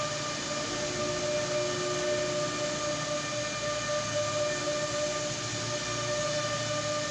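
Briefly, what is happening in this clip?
4-axis CNC router running with a steady whine and a rushing noise.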